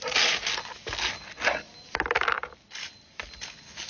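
Crusty fresh-baked bread loaf crackling and crunching as it is split open by hand, in several short bursts, the loudest crunch about two seconds in.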